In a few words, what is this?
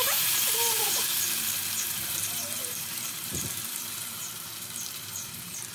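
sizzling oil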